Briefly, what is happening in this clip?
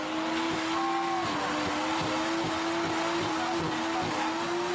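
Lowered Toyota sedan doing a burnout: the engine is revved up and held at high revs while the rear tyres spin and squeal on the pavement.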